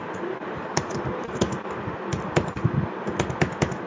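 Typing on a computer keyboard: keys clicking in short, irregular runs.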